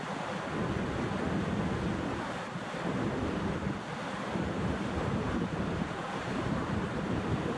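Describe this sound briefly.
Steady rushing noise of wind buffeting the microphone over choppy harbour water, mixed with the wash and spray of a waterjet fireboat running at speed.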